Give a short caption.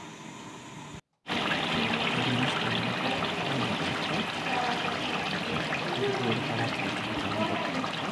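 Chicken curry in tomato gravy simmering in an uncovered pan.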